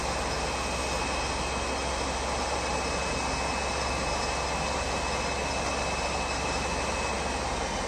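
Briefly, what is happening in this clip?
Homemade metal lathe running steadily under a cut, smooth and without chatter.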